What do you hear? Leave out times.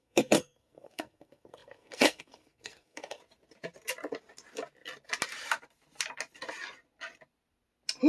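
Scattered clicks, taps and crinkles of a HeroClix booster pack and its small plastic figures being handled and unwrapped.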